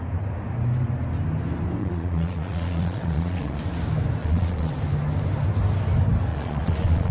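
Rubbing and scrubbing on a car's front splitter with acetone, working at its peeling top coat, over a steady low hum.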